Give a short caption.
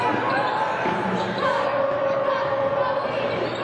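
The live game sound of a college basketball game in a large arena: a basketball dribbling on the hardwood court, with voices and crowd murmur echoing in the hall.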